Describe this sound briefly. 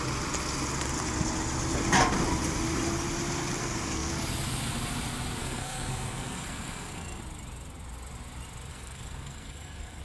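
Tractor engine running steadily, close and loud, while pulling a silage wagon.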